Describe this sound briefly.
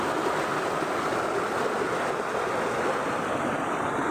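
Small stream cascading over rocks into a pool, a steady rush of water.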